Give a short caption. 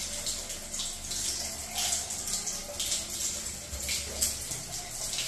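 Water gushing steadily from an open wall pipe outlet and splashing onto a tiled floor, a continuous rush. The old galvanised iron supply line is being flushed after acid cleaning of its rust blockage.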